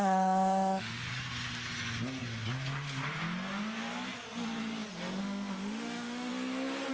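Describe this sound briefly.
Rally cars driven flat out on a gravel stage, one after another, including a Subaru Impreza and a Volvo saloon: each engine revs hard and climbs in pitch as the car accelerates past, with loose gravel hissing under the tyres. The passes are joined by several abrupt cuts.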